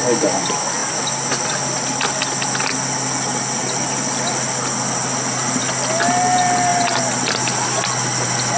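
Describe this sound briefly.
Steady high-pitched chorus of insects, crickets or similar, chirring without a break, with a handful of sharp clicks scattered through it, some in quick clusters.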